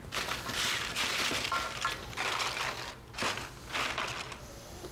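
Tortilla chips rustling and clicking against one another as they are picked up by hand and laid out on a wooden platter: a series of short, irregular rustles.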